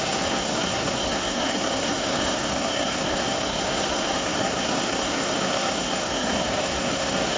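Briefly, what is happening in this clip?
1993 Craftsman 30-gallon, 5 HP, 240 V air compressor running steadily and loudly, with a high whine over the pump's din.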